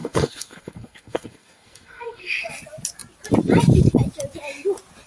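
Handheld camera being moved and rubbed, with scattered clicks and a brief rough rumble about three and a half seconds in, under faint voice sounds.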